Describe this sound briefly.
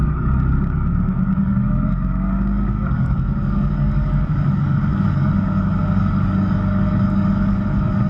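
Honda VFR1200X Crosstourer's 1237 cc V4 engine running under way, heard alongside road and wind noise.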